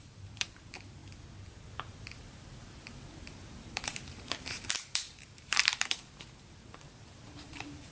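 Clear plastic packaging bag around a squishy toy crinkling and crackling as it is handled, in scattered crackles that are busiest about four and six seconds in.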